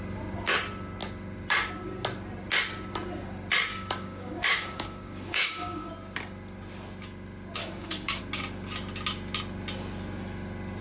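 Hammer tapping the main bearing caps down over the crankshaft of a 4.4-litre V8 diesel engine block to seat them, with about ten sharp metallic strikes roughly one or two a second. Lighter clicks and taps follow a couple of seconds later.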